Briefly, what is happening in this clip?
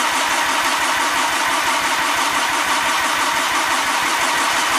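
A low steady hum.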